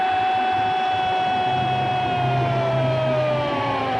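Arena goal horn sounding one long note, its pitch sagging lower over the last second or two, signalling a goal, over loud crowd noise.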